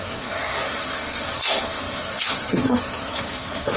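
Tape being pulled off its roll and torn, a few short rips with small handling noises between them.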